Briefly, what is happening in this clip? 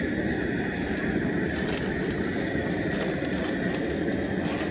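A loud, steady rushing roar with an even pitch held high in it, and light clicks scattered through it as boiled crawfish are tossed and scraped with plastic scoops in a cooler.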